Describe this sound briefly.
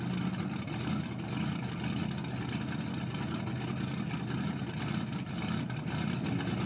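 Supercharged big-block Chevy engine of a mega truck running.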